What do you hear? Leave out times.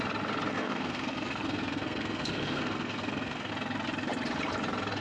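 Boat engine running steadily at idle.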